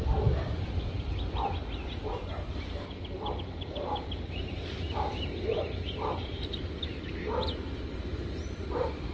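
Short animal calls repeat every half second to a second, with a rapid high chatter among them, over a low wind rumble on the microphone. The rumble swells sharply at the very end.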